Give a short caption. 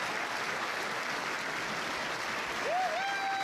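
A large crowd clapping steadily.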